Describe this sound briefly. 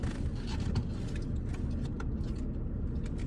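Steady low rumble of a car's running engine inside the cabin, with a faint hum, overlaid by light clicks and scrapes of a plastic fork and foam takeout boxes being handled.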